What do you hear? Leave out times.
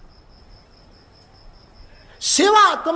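A pause with only a faint, steady, high-pitched pulsing tone over a low background.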